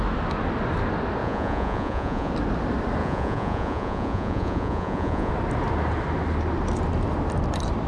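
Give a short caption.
Downtown street ambience: a steady hum of car traffic on the street.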